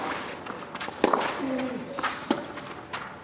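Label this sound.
tennis rally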